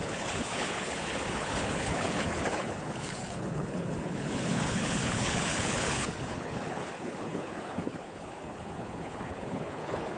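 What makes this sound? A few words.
wind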